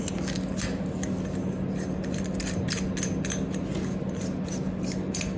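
Brass compression nut being threaded by hand onto a brass reducing fitting on copper pipe: irregular small metallic clicks and ticks as the parts rub and turn against each other.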